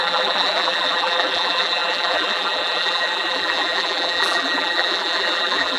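Model railway train running on the layout out of sight: a steady whirr from its electric motor and wheels on the track, with a continuous high whine.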